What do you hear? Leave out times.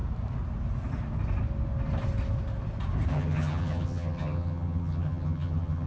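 Onboard a VDL DB300 Wright Gemini 2 double-decker bus under way: the diesel engine's low drone, its note rising and falling with the bus's speed, with interior rattles.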